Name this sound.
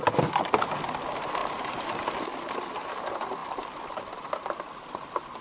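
sluice box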